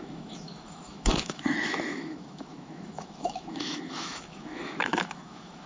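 Bait catapult loosed to fire sweetcorn out as loose feed: a sharp snap of the released band and pouch about one and a half seconds in, followed by a brief rustle. A couple of smaller clicks follow near the end.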